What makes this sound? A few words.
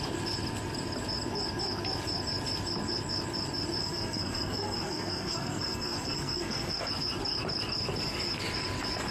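cricket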